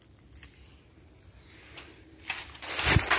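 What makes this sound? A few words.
rustling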